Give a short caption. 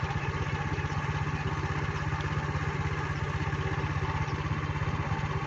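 A small engine running at a steady, unchanging speed with a low, even hum.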